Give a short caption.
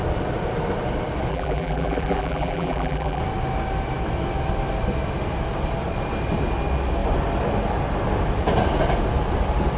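Hankyu 8000 series electric train with Toshiba GTO-VVVF inverter control running at speed, heard on board.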